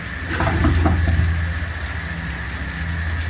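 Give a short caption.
A pot of pasta water and a pan of tomato sauce bubbling on a gas hob over a steady low hum.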